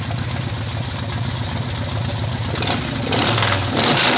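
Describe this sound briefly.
Ultima 113 air-cooled V-twin motorcycle engine idling.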